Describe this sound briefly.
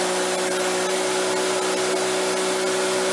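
An engine-driven Miller welder-generator runs at welding speed.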